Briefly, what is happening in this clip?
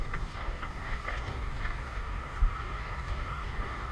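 A vehicle engine running steadily, with wind rumbling and buffeting on the microphone.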